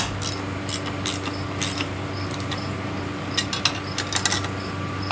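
Ratchet wrench clicking in short, irregular runs with light metal clinks as bolts on a steel mounting bracket are tightened. A steady low hum runs underneath.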